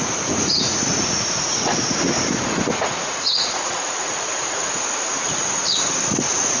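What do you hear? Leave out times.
Steady high-pitched drone of summer insects.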